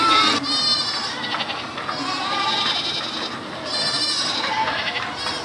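A herd of goats bleating: about five separate calls one after another, some overlapping.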